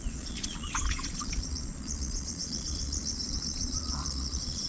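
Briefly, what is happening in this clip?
Rural outdoor ambience: birds calling in short, scattered chirps over a steady high insect whine.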